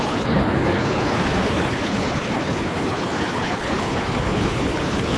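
Surf breaking and washing up on a sandy beach: a steady rushing noise.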